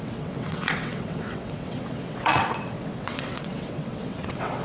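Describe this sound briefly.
Knife clicking and tapping against a cutting board as peaches are sliced and cut into chunks.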